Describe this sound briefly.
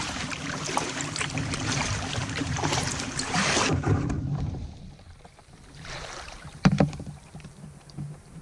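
Kayak paddling: a double-bladed paddle stroking and splashing through the water beside a sit-on-top kayak.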